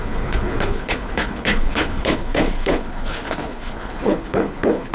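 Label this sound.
hammer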